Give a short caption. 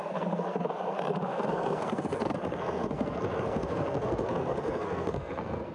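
A Gauge 1 model train running past close by, its coach wheels rumbling over the rails.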